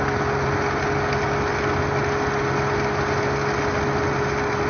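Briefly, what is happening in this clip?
Truck-mounted water bore drilling rig running steadily: an engine drone with a constant whine. Water and spray blasting out of the rig's discharge pipe add a rushing hiss after the rig has struck water.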